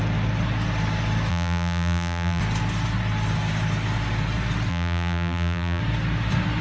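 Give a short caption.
Kioti NX-series tractor's diesel engine running steadily under load as it pulls a box scraper, growing gradually fainter as the tractor moves away.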